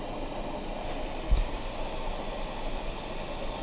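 Steady background hiss, with one soft low thump about one and a half seconds in.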